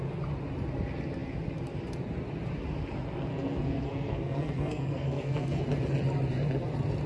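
Super truck race engines idling, a steady low drone with no revving, while the race is stopped under a red flag.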